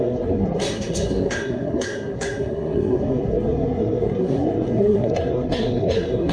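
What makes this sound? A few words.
hammer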